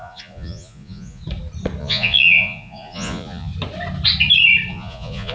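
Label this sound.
bird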